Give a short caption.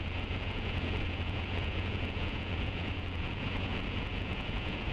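Light aircraft's engine and spinning propeller droning steadily in flight, with air rushing past, heard from inside the cockpit.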